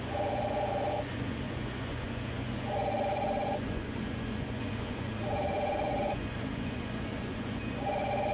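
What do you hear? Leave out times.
A phone ringing.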